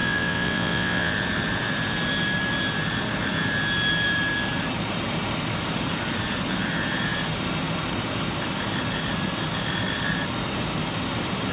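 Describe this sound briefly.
Shoe-repair finishing machine running steadily, with a rushing whoosh and a high whine that comes and goes as the work is pressed to it.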